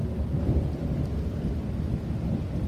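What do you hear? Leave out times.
Thunder rumbling over steady rain.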